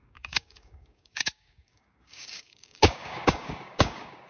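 Two sharp clicks as the Taurus GX4 9mm pistol is handled, then five shots fired in quick succession about half a second apart, each with a trailing echo. The pistol cycles round after round with mud and grit in the action.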